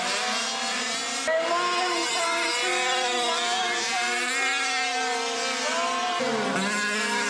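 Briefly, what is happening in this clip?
Several 1/5-scale gas RC trucks' small two-stroke engines buzzing and revving together, their pitches rising and falling as they race.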